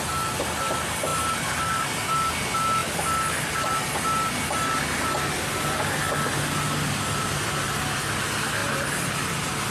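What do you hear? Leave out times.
Large band sawmill running and cutting lengthwise through a big log: a steady low drone with scattered light ticks.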